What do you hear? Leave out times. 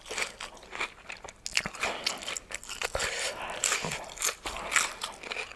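Close-miked biting and chewing of crunchy fried food.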